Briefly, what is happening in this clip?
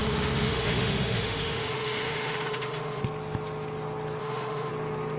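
Powered parachute's engine and propeller running as the craft comes in to land.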